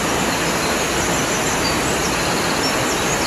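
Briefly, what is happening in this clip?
Gyojataki Falls' waterfall pouring into its plunge pool: a steady, even rush of falling water.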